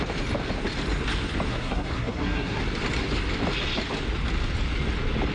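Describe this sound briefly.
Freight ore train hauled by Alco RS-2 diesel locomotives rolling steadily, its wheels clicking over the rail joints.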